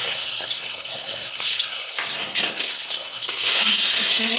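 Boiled baby potatoes sizzling as they fry in hot oil in a steel kadhai, with a few light knocks. The sizzle grows louder about three and a half seconds in as a steel spatula stirs the potatoes.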